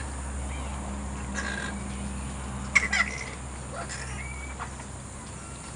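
Flying foxes feeding at a banana basket, giving a few short, sharp squawks, with the loudest burst about three seconds in. A steady low hum runs underneath.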